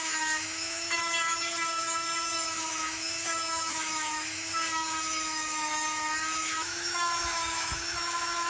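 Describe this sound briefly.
Hand-held rotary tool with a sanding drum whining steadily as it sands the telephone's plastic housing, its pitch stepping up and down now and then as it bears on the surface.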